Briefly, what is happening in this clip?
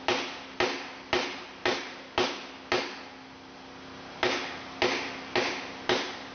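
Hammer blows driving the old shaft and arbor assembly out of a Pottinger Terra Disk bearing hub.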